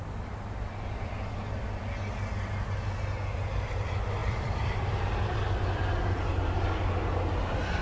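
Highway traffic: a steady low drone of passing vehicles that gradually grows louder.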